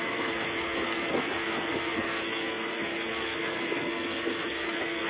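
An engine running steadily, with an even rush of noise and a steady hum.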